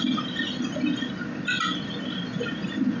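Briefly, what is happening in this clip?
Noodles frying in a large wok, stirred with a long-handled metal ladle, over a steady sizzling hiss. The ladle clanks sharply against the wok several times.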